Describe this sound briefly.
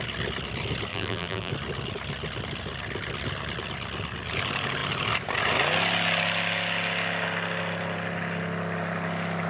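Ford 460 big-block V8 in a Kona speedboat running steadily, its note stepping up in pitch a few times.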